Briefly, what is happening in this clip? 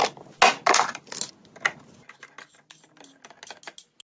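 Hard plastic food-storage containers and their parts clicking, tapping and rattling on a countertop in quick runs of light clicks, with blueberries tipped from a plastic colander into a perforated plastic produce keeper.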